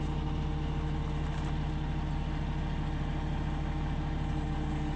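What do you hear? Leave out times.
An engine running steadily at idle.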